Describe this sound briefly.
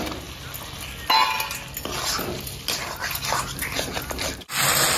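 Peeled boiled eggs tipped from a steel bowl into a kadai of frying masala, a metal spatula clinking and scraping against the pan as it stirs them, with a light sizzle underneath.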